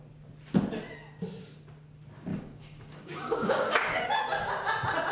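Theatre audience laughing, swelling loudly about three seconds in, after a sharp thump and a few softer knocks from the stage.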